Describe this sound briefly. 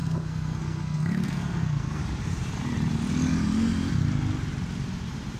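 Small motorcycle engine running in slow stop-and-go traffic, its note rising and falling as the throttle is opened and eased off.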